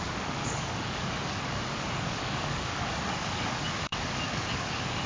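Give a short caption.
Steady wind noise buffeting the phone's microphone outdoors beside floodwater.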